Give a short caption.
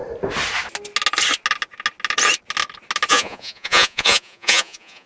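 Quick runs of short scrapes and clicks from hand work with a Phillips screwdriver, taking the screws and guide rails off the back of a mirrored wardrobe door.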